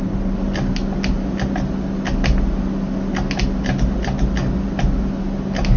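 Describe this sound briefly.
Computer keyboard keystrokes, irregular clicks throughout, over a low steady hum.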